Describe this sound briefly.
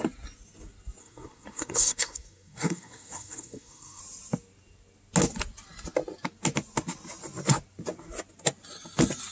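Scattered light clicks, clinks and knocks of hand tools and small metal parts being handled while taking apart a generator's casing.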